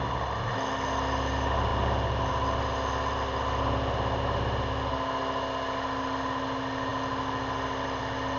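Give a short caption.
Sieg X2 mini mill running a fly-cutting pass on a thin metal workpiece: steady spindle-motor hum and whine with the cutter and feed motors.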